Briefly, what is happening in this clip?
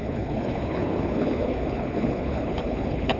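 Steady low rumble of wind buffeting the camera microphone while cycling, mixed with road noise.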